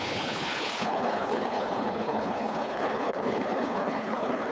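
Self-service car floor-mat cleaning machine running, its brushes working a fabric car mat pushed into its slot. A steady rushing hiss gives way about a second in to a dense, rattling churn as the mat is brushed.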